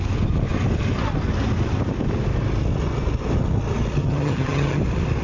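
Motorcycle engine running steadily while riding along a road, with a steady rush of wind noise over it.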